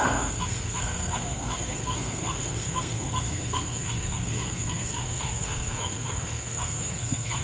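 Night insects, crickets, calling in a steady high-pitched chorus, with a fainter, lower call pulsing regularly about three times a second.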